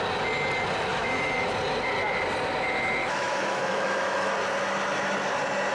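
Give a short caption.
Reversing beeper of a radio-controlled model Saurer dump truck.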